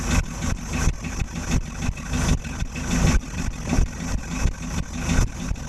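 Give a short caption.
A fishing boat's inboard engine idling steadily, a fast, even low thudding that doesn't change.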